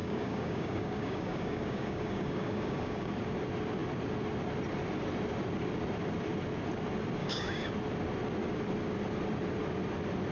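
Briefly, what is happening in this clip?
Steady rumble of a Boeing 787-8 airliner's jet engines running.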